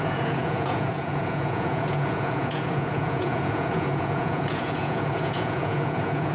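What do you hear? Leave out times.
Sabudana pakoras sizzling in hot oil in a kadai, with short metallic clinks of a wire skimmer against the pan as they are lifted out, over a steady hum.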